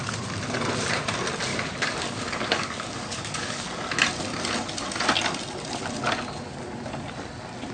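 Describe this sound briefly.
Plastic wheels of a toddler's ride-on push toy rattling and clattering over stone paving.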